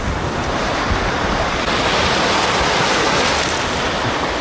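Sea waves washing in, with wind buffeting the microphone; the wash swells to its loudest a little past halfway and then eases.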